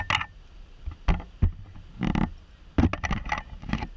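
A string of irregular knocks, bumps and rubbing right at an action camera's microphone, as the camera is handled and set up, over a low rumble of wind on the mic.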